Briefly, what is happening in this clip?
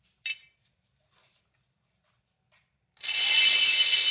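A high-speed rotary tool with a carbide burr grinding the aluminium transfer port of an MBK 51 moped crankcase, enlarging it to match a larger racing cylinder.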